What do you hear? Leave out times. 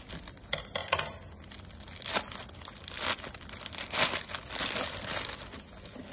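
Plastic courier mailer bag being cut with scissors and torn open.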